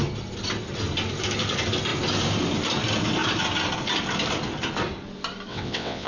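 Glass casserole dish set onto a wire oven rack and the rack pushed in: metal rattling and scraping with many small clicks for about five seconds, then a couple of sharp knocks near the end.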